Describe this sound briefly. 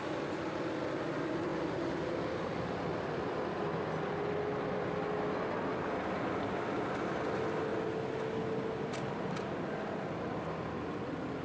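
Heavy diesel articulated trucks passing close by one after another, their engines running under load as they cross a junction, over continuous road traffic.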